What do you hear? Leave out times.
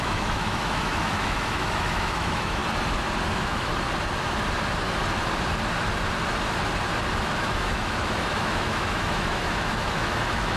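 Cabin sound of a 1950 DeSoto Deluxe under way: its flathead six engine drones steadily along with road and wind noise.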